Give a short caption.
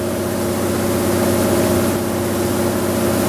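Engine of a wooden river tour boat running steadily under way.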